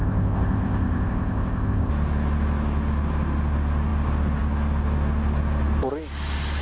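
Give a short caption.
Cessna 172P's four-cylinder Lycoming engine and propeller droning steadily at cruise power in level flight.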